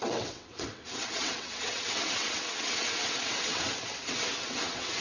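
Plastic wrapping bag crinkling and rustling as it is pulled off a new engine in its box, after one sharp knock about a quarter second in.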